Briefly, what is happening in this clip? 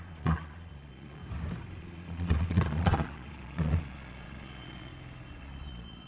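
Club Car golf cart running steadily while it pushes snow with a plywood plow board, with several louder rushing, scraping bursts.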